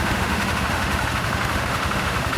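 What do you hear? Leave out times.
Yanmar TF85 single-cylinder diesel engine on a two-wheel hand tractor, running steadily while the tractor works and levels a flooded rice paddy.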